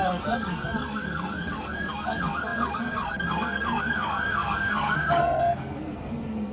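Police car siren in a fast yelp: quick falling sweeps in pitch, about three a second, that stop about five and a half seconds in.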